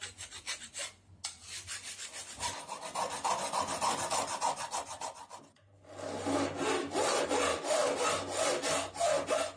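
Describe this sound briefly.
A hand file rasping across the edge of a small brass hinge in several long runs of quick strokes, with short pauses between them.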